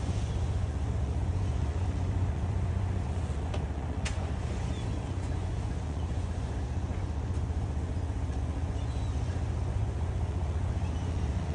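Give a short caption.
Lobster boat's engine running steadily underway, a low drone over the rush of water along the hull. A few sharp knocks sound on deck now and then.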